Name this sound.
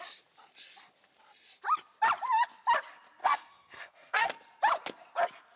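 dog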